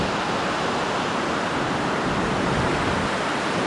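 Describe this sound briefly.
Ocean surf breaking, a steady rushing wash of water noise.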